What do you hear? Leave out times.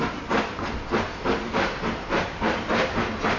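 Narrow-gauge steam locomotive pulling away: a steady hiss of steam.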